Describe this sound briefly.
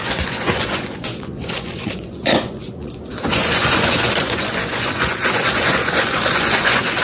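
Plastic wrap and disposable plastic gloves crinkling and rustling as hands fold the wrap tightly around a stacked sandwich.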